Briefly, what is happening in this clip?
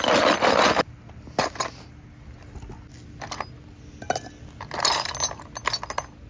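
Scrap copper pipe pieces clattering and clinking in a plastic pan and dropping into a crucible, in several loud rattling bursts with short pauses between.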